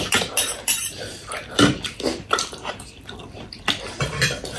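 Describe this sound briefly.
Close-miked chewing of food, with forks and spoons clicking against plates in an irregular string of short clicks and smacks.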